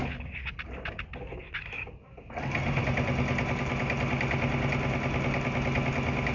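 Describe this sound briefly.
Electric sewing machine stitching a quarter-inch seam down a fabric bag handle.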